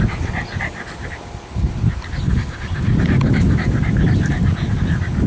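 English bulldog puppy panting close by, in uneven bursts that ease off for a moment about one and a half seconds in.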